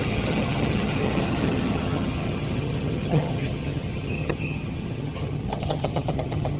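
Guitar pedal circuit board and its metal case being handled and shifted about on a workbench, over a steady background hum. There is one sharp click about four and a half seconds in, and a quick run of small clicks near the end.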